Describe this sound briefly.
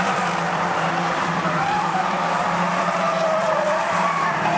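A pack of banger-racing stock cars running flat out round an oval, several engines overlapping with pitches rising and falling as drivers accelerate and lift off, with tyres scrubbing and sliding on the asphalt.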